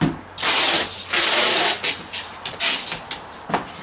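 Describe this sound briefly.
Packing tape being pulled off a hand roll in repeated short bursts and pressed and rubbed onto a large cardboard box, with cardboard rustling in between.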